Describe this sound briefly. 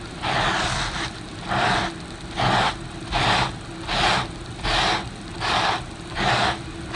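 Rubber-gloved hands scrubbing foamy carpet cleaner into a carpet mat.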